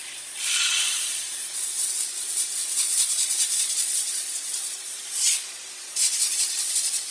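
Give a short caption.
Kimchi fried rice hissing and sizzling in a small lidded black pot, broken by sharp clinks of a spoon, lid and dishes.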